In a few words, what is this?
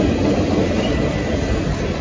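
train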